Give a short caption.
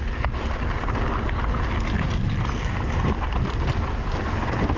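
Wind buffeting the microphone of a camera on a mountain bike moving fast down a dirt singletrack, over the steady rumble of the tyres on the dirt and frequent sharp knocks and rattles of the bike over rough ground.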